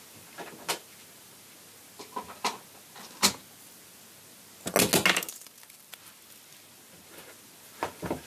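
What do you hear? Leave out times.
A small plug-in mains power supply blowing up when switched on.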